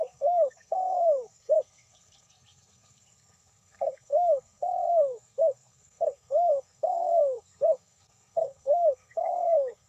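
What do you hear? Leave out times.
Spotted dove cooing: phrase after phrase of low, arched coo notes in quick succession.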